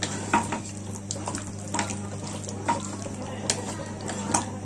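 Wooden slotted spatula stirring thick, wet chicken-and-egg masala in a nonstick frying pan: irregular squelching scrapes and taps a few times a second. A steady low hum runs underneath.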